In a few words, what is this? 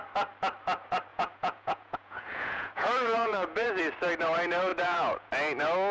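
laughter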